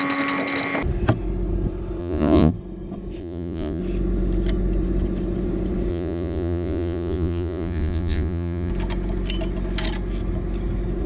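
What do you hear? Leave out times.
Bucket truck's engine running steadily to power the boom hydraulics.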